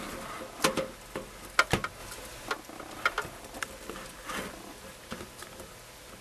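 Hermit crabs' legs and shells clicking and scraping against a clear plastic enclosure and food dish: irregular sharp taps, with the loudest knocks about a half and one and a half seconds in.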